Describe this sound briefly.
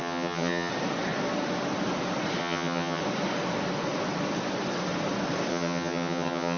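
Giardina GS25 automatic spray machine running in reciprocating mode, its spray guns giving a steady spraying hiss over the machine's running noise.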